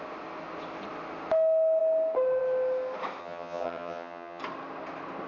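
R68A subway train's horn sounding two steady notes, a higher one for under a second, then a lower one, over the steady rumble and occasional clicks of the train running on the rails.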